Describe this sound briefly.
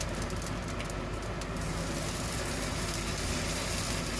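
Moong dal pancake batter sizzling steadily in oil on a hot tawa.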